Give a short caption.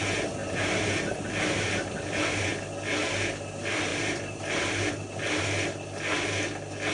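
Hotpoint HF8B593 washing machine winding down from its final 1500 rpm spin: the motor's whine falls steadily in pitch.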